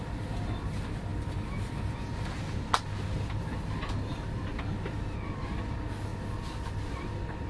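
Interior running sound of an X61 (Alstom Coradia Nordic) electric commuter train at speed: a steady low rumble of wheels and running gear with a thin steady traction-motor whine. A sharp click sounds about two and a half seconds in.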